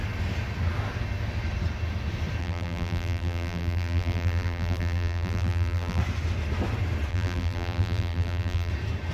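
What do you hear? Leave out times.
CSX coal train's freight cars rolling past close by: a steady, heavy low rumble of steel wheels on rail, with scattered wheel clicks and clanks.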